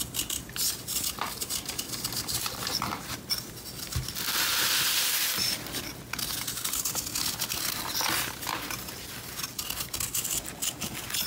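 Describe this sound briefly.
A small kitchen knife shaving a dried, chalky cake of cleaning paste held in the hand: faint, close scraping strokes and crumbly crackles as flakes come off.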